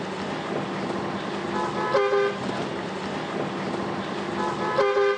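Steady engine and road noise heard from inside a moving bus, with a vehicle horn honking twice, short toots about two and five seconds in.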